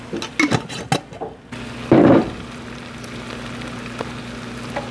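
Diced onion, carrots and potatoes sautéing in butter in a skillet, giving a steady sizzle. A few sharp clicks come in the first couple of seconds, and a loud brief rush of noise about two seconds in.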